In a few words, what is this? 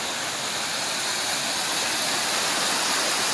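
floodwater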